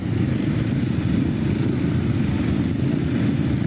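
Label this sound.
motorcycle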